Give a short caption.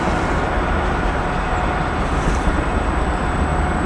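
A train running through a railway station.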